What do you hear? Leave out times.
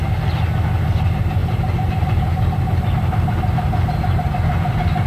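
Soviet 2TE10L twin-section diesel freight locomotive, its 10D100 two-stroke diesel engines running with a steady whine and growing louder as the train approaches.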